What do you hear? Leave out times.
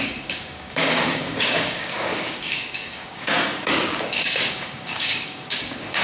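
A cardboard box being opened: a utility knife cuts through the packing tape and the flaps are pulled open, making a string of irregular sharp rips, scrapes and knocks.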